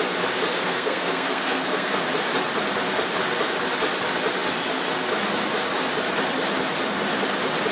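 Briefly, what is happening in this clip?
Percussion quartet playing a steady, dense drum texture on snare drums and pads that imitates a moving train: an even rushing, chugging sound without breaks.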